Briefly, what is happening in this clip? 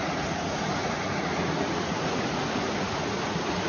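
Steady, even rush of a narrow waterfall about ten-odd metres high plunging into a pool.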